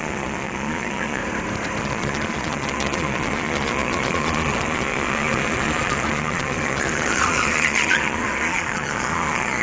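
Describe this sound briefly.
Go-karts running hard around an indoor track, heard from on board one kart, their motor pitch rising and falling through the corners.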